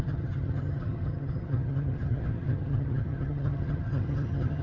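Diesel locomotive moving slowly past, its engine running steadily with a deep, even drone.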